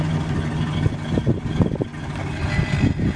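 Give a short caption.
Chevrolet 6.0L V8 gas engine of a 2010 Silverado 2500HD pickup running steadily, with a few short knocks scattered through it.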